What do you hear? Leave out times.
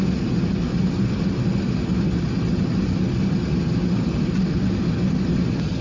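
Airbus A380 cabin noise during the descent: a steady low rumble of engines and rushing air.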